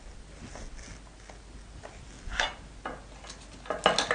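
Light taps and clicks of sugarpaste cut-outs and a plastic paint palette being picked up and set down on a work board, a few scattered knocks with the clearest about two and a half seconds in and a short cluster near the end.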